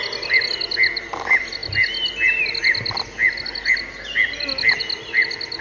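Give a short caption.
A chorus of wild birds calling in dry forest.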